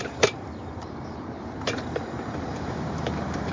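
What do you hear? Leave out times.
UTOPUS anchor-traction test rig working its way down a loose gravel-and-soil slope.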